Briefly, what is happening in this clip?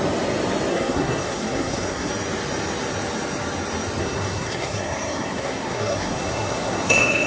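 Hoover upright carpet cleaner running steadily as it is pushed over carpet while shampooing, with its motor and suction giving a steady rush with a thin high whine.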